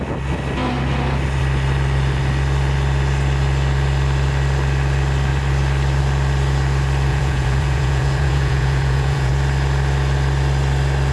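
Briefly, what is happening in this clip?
Kubota BX2200 compact tractor's three-cylinder diesel engine running steadily at idle.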